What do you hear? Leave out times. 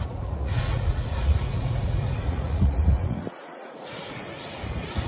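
Aerosol adhesive spray hissing in long spurts as it is sprayed onto foam board insulation.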